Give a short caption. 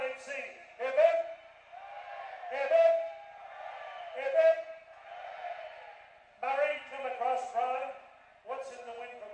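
A man speaking into a microphone in the ring, thin and muffled so that the words are hard to make out.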